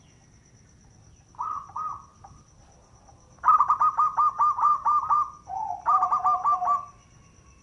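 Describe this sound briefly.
Zebra dove (perkutut) cooing: a dozen or so short phrases of rapid, trilled coo notes, some ending on a lower note.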